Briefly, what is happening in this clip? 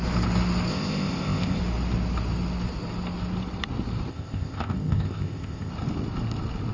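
Steady low rumble of wind and road vibration picked up by a handlebar-mounted GoPro Hero 2 on a bicycle riding over wet pavement.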